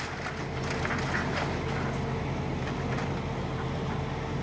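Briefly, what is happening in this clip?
Volvo excavator's diesel engine running steadily under load while its bucket rips through a wood-framed house: timber cracking and splintering, and debris crashing down in repeated bursts.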